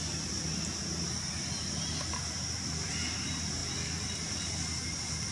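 Steady outdoor background noise: a low rumble under a constant high-pitched hiss, with nothing standing out.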